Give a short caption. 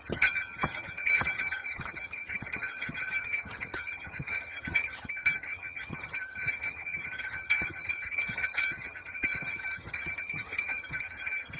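Footsteps walking briskly down a dirt and leaf-litter forest trail, with a small bell jingling steadily as the hiker moves.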